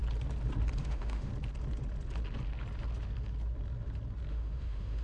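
Wind buffeting the microphone of a camera carried on a moving mountain bike: a steady low rumble, with light ticks and rattles over it.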